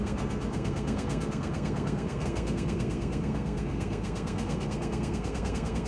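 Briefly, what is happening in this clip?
An engine running steadily with a low, rapidly pulsing drone.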